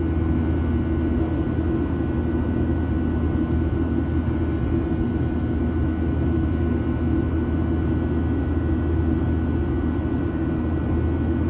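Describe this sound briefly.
Boeing 737-800's CFM56-7B jet engines and airflow heard inside the passenger cabin: a loud, steady low drone with a faint steady whine over it.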